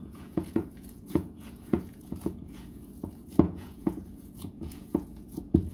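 Hands kneading soft, wet corn-flour masa dough in a bowl: repeated dull squishing presses and thumps, about two a second, the loudest one near the end.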